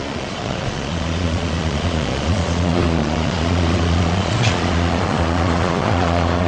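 Road traffic: a low vehicle engine rumble that builds steadily louder as a pickup truck drives past, with a couple of faint clicks.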